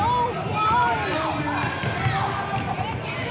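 Basketball being dribbled on a gym's hardwood floor during a youth game, repeated low bounces under the voices of players and spectators.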